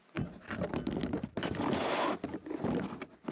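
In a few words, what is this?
knocking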